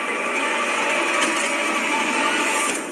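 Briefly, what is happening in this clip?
Tense drama soundtrack: sustained drone tones over a steady noise bed.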